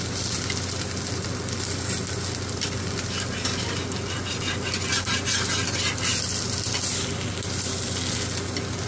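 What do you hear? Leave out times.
Vegetable-and-potato paratha frying in oil on a flat nonstick pan, sizzling steadily over a low hum, with a few sharp clicks as the spatula works the pan.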